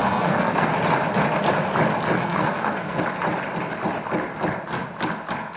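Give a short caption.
Members of a legislative assembly greeting a member with a dense clatter of desk-thumping and clapping, over a crowd din.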